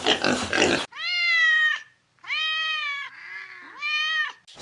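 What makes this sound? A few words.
animals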